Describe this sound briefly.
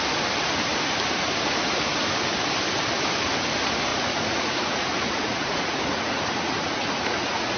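Steady rushing of a river swollen by heavy rain and close to flooding: an even, unbroken sound of fast water tumbling over rocks.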